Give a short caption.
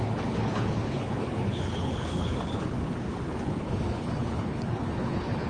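Steady low rumble of wind and road noise while riding a bicycle over a paved bridge deck, with traffic noise.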